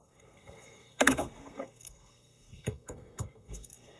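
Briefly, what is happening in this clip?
Tech Deck finger BMX bike clattering on a hard surface during finger tricks: a run of irregular small clicks, taps and knocks as its wheels and frame hit down.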